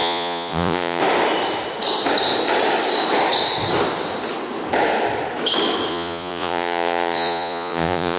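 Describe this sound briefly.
Squash rally.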